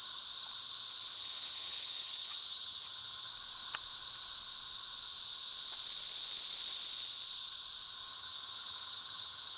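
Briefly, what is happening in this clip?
Chorus of thousands of 13-year periodical cicadas.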